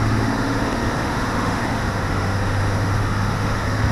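Diesel engine of a 2017 International CE school bus running steadily while the bus drives along, with road noise, heard from inside the cab.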